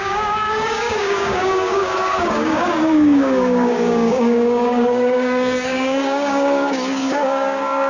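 Open-wheel single-seater race car's engine running at high revs, its pitch falling and climbing as the car brakes and accelerates through the slalom, with a brief break about six and a half seconds in.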